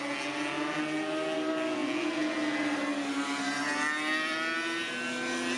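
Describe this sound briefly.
Several racing motorcycles running on a circuit, their engine notes rising and falling and overlapping as they lap and pass.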